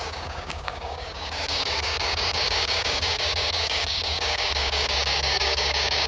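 Spirit box (SB11 radio-sweep device) running, giving a steady hiss of radio static that is finely chopped as it sweeps through stations, with one sharper click about half a second in.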